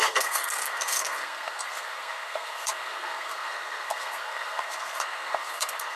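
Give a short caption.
Kitchen knife slicing through kamaboko fish cake and tapping the cutting board.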